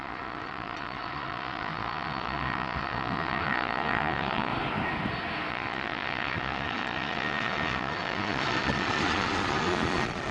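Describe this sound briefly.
Airbus A319 jet engines on a landing approach, passing low overhead. A steady roar swells as the aircraft comes close, and its high whining tones slide down in pitch as it goes by. The engine noise carries on as the aircraft rolls along the runway.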